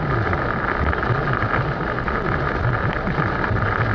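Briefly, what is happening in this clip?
Heavy rain beating on a car's roof and windshield, together with steady tyre and road noise on the wet road, heard from inside the moving car.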